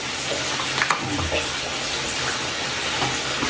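Chicken curry sizzling in a pan, a steady hiss, with a few light clicks of a spoon stirring.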